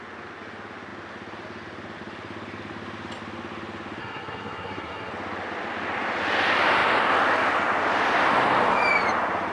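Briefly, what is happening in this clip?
Motorbike engine revving.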